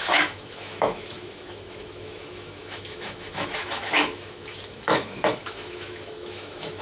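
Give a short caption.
Kitchen knife chopping raw pork liver on a cutting board.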